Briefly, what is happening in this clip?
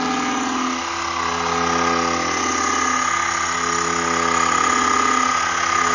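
Homemade generator rig running.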